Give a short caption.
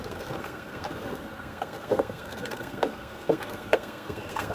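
Vehicle driving along a rutted track.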